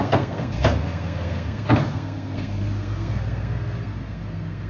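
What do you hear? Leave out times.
Diesel engines of a wheel loader and tractor running.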